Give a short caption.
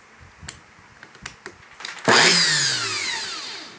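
Small clicks of parts being handled.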